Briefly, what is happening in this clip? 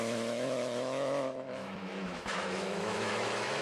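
Peugeot 208 Rally4 rally car's turbocharged three-cylinder engine revving hard at stage speed. Its pitch climbs under acceleration and drops at each gear change or lift off the throttle.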